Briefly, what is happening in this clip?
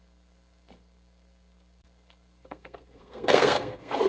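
Lever-arm guillotine paper trimmer cutting strips of thermal pad.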